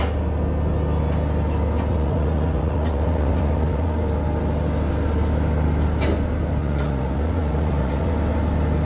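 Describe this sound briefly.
Fishing vessel's engine and deck machinery running with a loud, steady low drone and a pulsing hum, with a few brief sharp ticks.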